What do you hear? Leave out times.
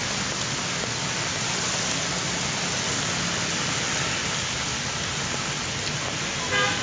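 Steady hiss of heavy rain mixed with the low hum of road traffic.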